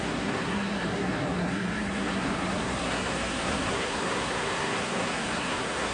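John Deere 4045HFG92 four-cylinder diesel engine of a Multiquip DCA-70SSJU4i generator set running steadily at constant governed speed, heard with the enclosure doors open.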